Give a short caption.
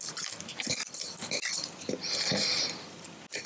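Close-miked chewing and biting of a sugar-coated jelly candy on a lollipop stick, with wet mouth clicks and smacks throughout.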